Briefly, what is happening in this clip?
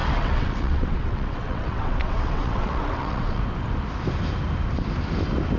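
Steady wind rush and low rumble on the microphone of a camera moving along a street, with traffic and road noise.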